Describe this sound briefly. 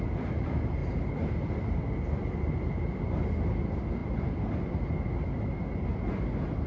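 MTR West Rail Line electric trains running over the tracks and points.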